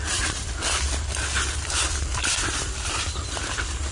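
Footsteps through tall grass, with the blades brushing and rustling in soft, irregular swishes.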